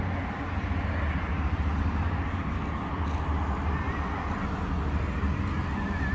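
Steady low outdoor rumble, like distant traffic or wind on the microphone, with no clear break.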